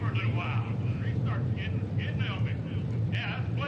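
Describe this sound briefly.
Dirt-track stock car engine idling with a steady low drone, under indistinct voices.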